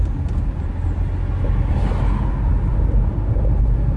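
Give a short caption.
Car driving on city streets: a steady low rumble of engine and road noise.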